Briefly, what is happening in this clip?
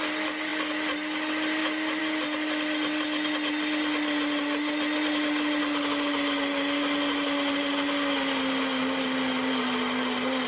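NutriBullet 900 Series blender motor running flat out as it blends spinach, pine nuts and olive oil into pesto.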